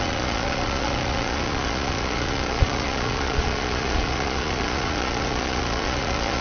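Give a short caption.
Steady machine hum with a low drone that pulses evenly.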